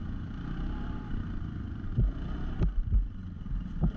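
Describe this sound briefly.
ATV engine running steadily while riding over a rough grass track.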